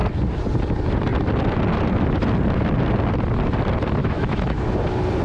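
Fishing boat running at speed across open water: heavy wind buffeting on the microphone over the steady rush of the engine and the water along the hull.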